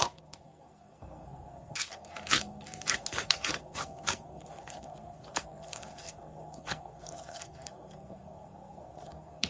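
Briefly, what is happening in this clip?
Plastic cap of a bear-shaped slime bottle clicking a few times as it is handled and opened.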